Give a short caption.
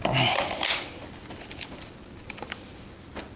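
Scattered light clicks and taps of metal parts being handled: a lag bolt being fitted into a steel TV wall-mount bracket.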